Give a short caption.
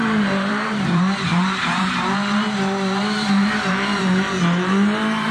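Lada rally car drifting on tarmac: the engine revs rise and fall again and again while the tyres squeal and skid.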